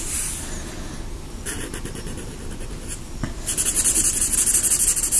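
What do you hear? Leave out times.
Sharpie chisel-tip permanent marker drawing on paper.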